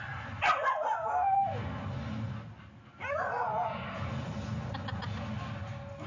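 A dog vocalizing in drawn-out pitched yips whose pitch slides up and down: a longer one about half a second in and a shorter one about three seconds in.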